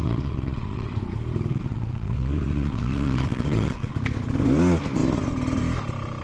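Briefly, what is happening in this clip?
Off-road dirt bike engine revving under load as the bike climbs a rock step.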